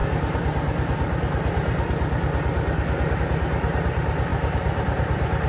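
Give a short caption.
Mobile rice milling machine running steadily under load: its engine driving the huller and polisher at an even pace, with a fine rapid pulse throughout.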